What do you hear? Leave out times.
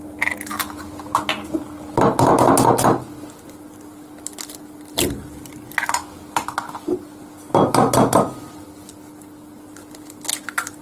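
Eggs being cracked into a glass bowl, one after another.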